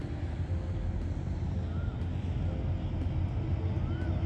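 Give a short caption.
GE GEK-class diesel locomotive running as it rolls slowly along the station tracks: a steady low engine rumble.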